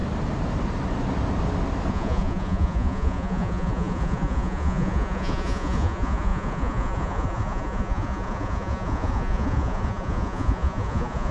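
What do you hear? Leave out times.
Road traffic along a city street: a steady rumble of cars going by.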